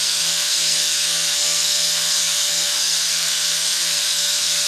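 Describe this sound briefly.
Angle grinder with a red abrasive disc running steadily against an aluminium camera housing, a steady motor whine that wavers slightly in pitch over the hiss of the disc rubbing the metal.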